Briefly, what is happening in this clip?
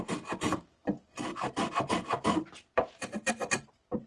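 A bench chisel pares European ash at a tenon shoulder in a handful of separate short cuts.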